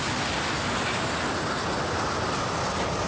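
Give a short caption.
Freight train of covered hopper and tank cars rolling past close by, its wheels clacking rhythmically over rail joints.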